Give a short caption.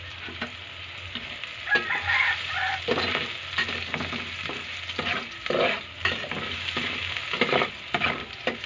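Garlic, ginger and onion sizzling in hot oil in a pan as they are sautéed, with a steady frying hiss. A spatula stirs them, knocking and scraping against the pan again and again.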